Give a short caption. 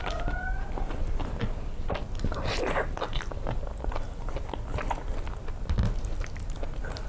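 Close-miked chewing of a mouthful of rice and fried fish, with scattered mouth clicks and smacks and the soft sound of fingers mixing rice on a plate.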